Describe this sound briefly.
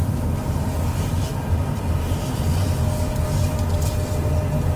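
Car driving slowly on a street, heard from the dashboard camera inside the cabin: a steady low rumble of engine and tyres, with a few short clicks or knocks here and there.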